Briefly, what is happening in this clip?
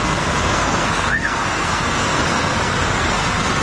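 Intense downpour of rain on a tin shed roof: a steady, dense hiss.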